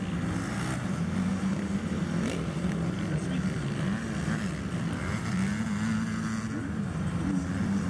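Motocross motorcycle engines revving as the bikes ride the dirt track, rising and falling in pitch with each throttle and gear change.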